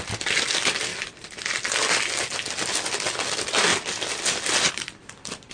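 Packaging being crinkled and torn open by hand, an irregular rustling that dies away about four and a half seconds in.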